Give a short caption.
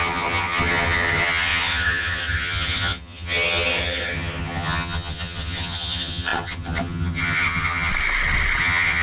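A steady outdoor chorus of calling animals, a continuous buzzing that cuts out briefly a few times.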